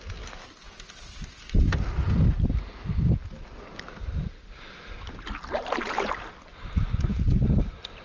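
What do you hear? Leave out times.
Canoe being paddled across a pond: irregular paddle strokes splashing and dripping, with occasional knocks against the hull.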